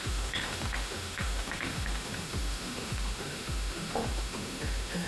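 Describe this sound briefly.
Bacon and chopped red onion sizzling in a nonstick frying pan, stirred with a spatula that scrapes and taps against the pan.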